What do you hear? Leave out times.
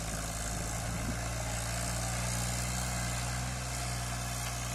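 Powertrac 434 RDX tractor's 35 hp diesel engine running steadily while pulling an 18-disc harrow through soil, not labouring under the load.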